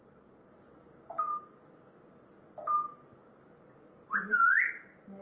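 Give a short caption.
Parrot whistling.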